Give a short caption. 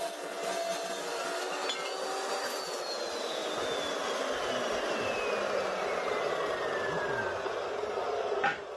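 Evolution S380CPS metal-cutting chop saw with a 15-inch blade cutting through steel square tubing: a loud, steady grinding and rasping of blade on steel.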